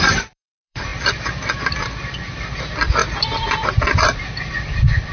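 Knife cutting through a chitol (clown knifefish): faint scraping and small crunching clicks as the blade works through skin and bone, busiest about three to four seconds in.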